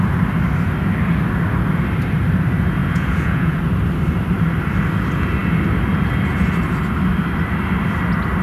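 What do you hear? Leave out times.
Pilatus PC-24's twin Williams FJ44 turbofan engines running at taxi power: a steady rushing jet noise with a high whine.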